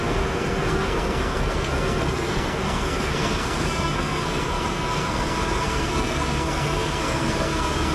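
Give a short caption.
Electric bike riding along: a steady motor whine over a constant rushing of wind and tyre noise.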